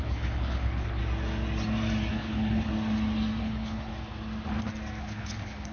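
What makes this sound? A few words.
engine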